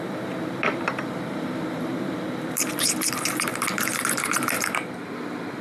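A utensil clicking and scraping quickly against a stainless steel bowl for about two seconds as a small batch of sauce is stirred together, after a single light knock about half a second in.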